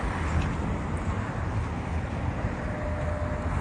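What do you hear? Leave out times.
Steady street traffic noise with an uneven low rumble.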